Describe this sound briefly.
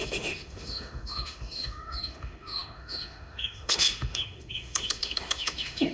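Chow Chow puppies making high-pitched squeaks and whimpers that sound like bird chirps.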